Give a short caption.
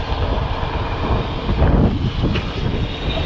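Wind buffeting the microphone: a heavy, uneven low rumble that rises and falls without a break.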